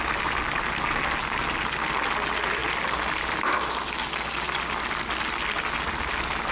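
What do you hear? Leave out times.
Pot of rice with pequi boiling hard, a steady bubbling hiss.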